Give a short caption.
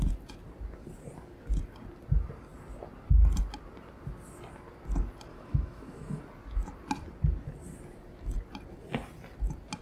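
Silicone spatula folding flour into thick whipped egg batter in a bowl.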